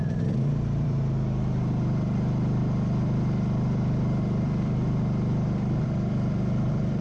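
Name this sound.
generator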